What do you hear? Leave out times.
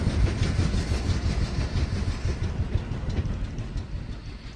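SLM H 2/3 rack steam locomotive whistling.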